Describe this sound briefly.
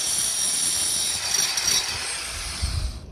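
Angle grinder with a cut-off disc cutting a steel flat bar held in a vise.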